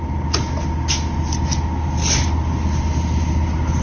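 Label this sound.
sewing machine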